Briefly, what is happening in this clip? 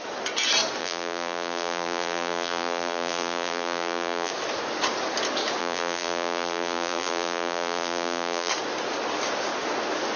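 Thin stainless-steel panels of a Onetigris Rocuboid folding camp stove clinking and clicking as they are handled and slotted together: many short, irregular metallic clicks. Steady rain hisses underneath.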